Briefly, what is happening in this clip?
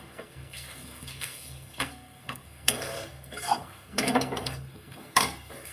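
Metal spatula scraping and knocking against a metal kadhai while stirring greens that have been cooked down dry, in about seven irregular strokes.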